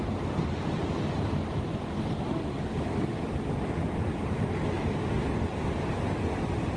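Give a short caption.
Steady rush of water from a waterfall and the fast-flowing mountain creek below it.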